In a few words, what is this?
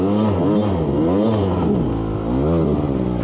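dirt bike engine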